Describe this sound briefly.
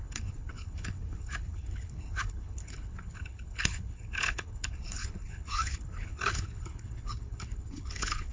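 An antler-handled mocotaugan (crooked knife) shaving a dried branch in repeated pull strokes.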